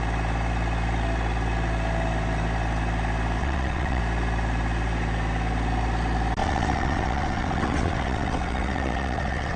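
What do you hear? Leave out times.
Massey Ferguson GC1710 compact tractor's diesel engine running steadily.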